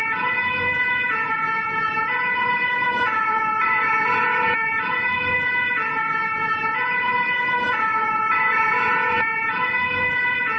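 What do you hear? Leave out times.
French fire-brigade two-tone siren (the 'pin-pon') alternating evenly between its two notes, with no rise or fall in pitch between them. It keeps going at a steady loudness.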